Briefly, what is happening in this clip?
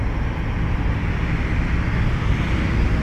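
Distant jet engine rumble from an Airbus A319 on the runway, building gradually louder for takeoff.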